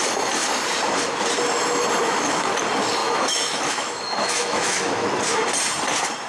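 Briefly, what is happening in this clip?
Korail Bundang Line electric multiple unit running past close by at low speed, its wheels squealing in steady high tones on the curve.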